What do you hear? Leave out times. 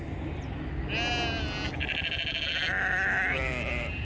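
A flock of sheep bleating.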